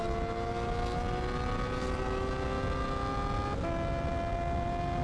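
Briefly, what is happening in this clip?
Honda CB650R's inline-four engine pulling under throttle at highway speed, its pitch climbing slowly.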